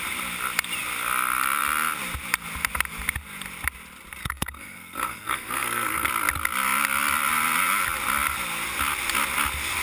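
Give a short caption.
Suzuki 250 motocross bike's engine revving up and dropping back again and again as it is ridden hard on a dirt track.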